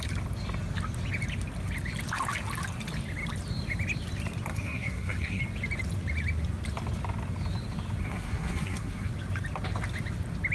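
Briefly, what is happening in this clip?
Magpie ducklings giving short, high peeping calls in scattered runs, with a few louder calls, while they paddle and dabble in a tub of water.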